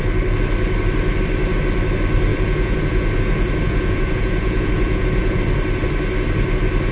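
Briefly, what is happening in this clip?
Honda Pioneer 1000 side-by-side's parallel-twin engine idling steadily while the vehicle stands still.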